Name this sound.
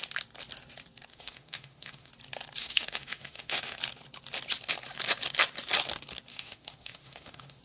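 card wrapper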